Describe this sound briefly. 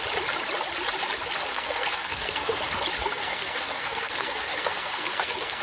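Shallow spring meltwater stream flowing over stones with a steady rush and trickle.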